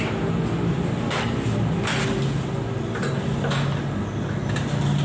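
Pruning shears snipping grapevine canes: four sharp clicks at uneven gaps, with a few fainter ones later, over a faint low steady hum.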